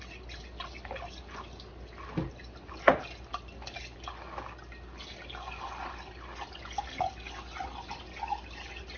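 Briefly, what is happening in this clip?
Dishwashing in a soapy stainless-steel sink with rubber-gloved hands: water dripping and splashing.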